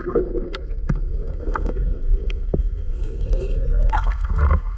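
Muffled sound through a camera held underwater in shallow sea: a steady low rumble of moving water with scattered clicks and knocks, growing louder about four seconds in as a hand digs into the sandy seabed.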